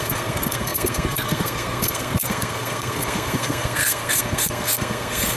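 Light clicks and taps of thin steel feeler gauges being handled and laid down on a granite surface plate while a mouthpiece facing is checked, with a quick run of several sharper clicks about three and a half to four and a half seconds in. A low steady hum sits underneath.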